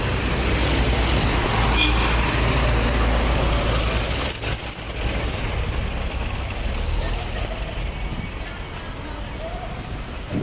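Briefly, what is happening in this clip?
Street traffic: a large vehicle's engine rumbling past.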